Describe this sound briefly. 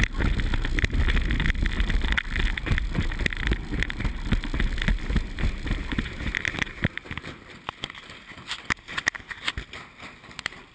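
Toboggan sled running down a stainless steel chute: the rumble and rattle of the sled in the metal trough, with wind on the microphone.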